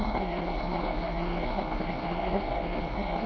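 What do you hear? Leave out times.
2013 Cummins ISX15 inline-six diesel engine idling steadily, an even low rumble with a constant whine over it.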